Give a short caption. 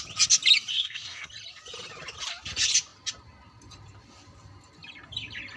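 Budgerigars chattering, chirping and squawking in irregular bursts of high calls.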